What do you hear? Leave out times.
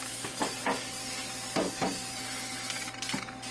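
Aerosol spray-paint can hissing in several long bursts with short breaks between them, with a few sharp knocks and clicks in between, over a steady background hum.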